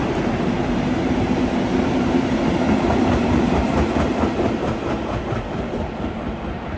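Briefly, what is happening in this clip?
MÁV class 424 steam locomotive and its passenger coaches passing through a station.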